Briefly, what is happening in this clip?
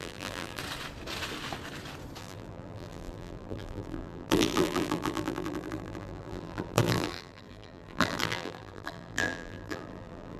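Hot dog preparation at a vendor's cart: repeated clinks and knocks of utensils and lids.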